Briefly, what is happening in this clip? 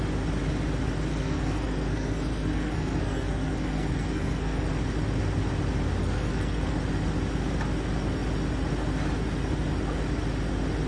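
Agrotk mini excavator's engine running at a steady speed while the boom and bucket are worked, its pitch and level holding even throughout.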